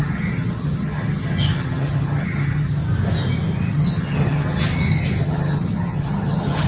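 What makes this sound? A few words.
cricket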